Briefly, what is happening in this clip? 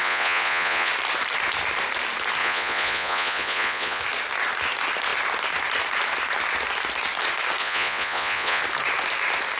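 Audience applauding.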